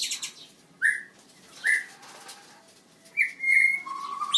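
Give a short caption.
A caged white-rumped shama singing: short phrases of high whistled notes, many sliding quickly downward, with a few single notes between them, about seven phrases in all.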